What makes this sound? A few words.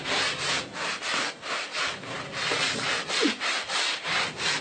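floor scrubbing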